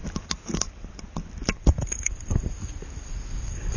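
Scattered sharp clicks and crunches, the loudest a pair just under two seconds in, over wind rumbling on the microphone; a faint steady high hiss sets in about halfway.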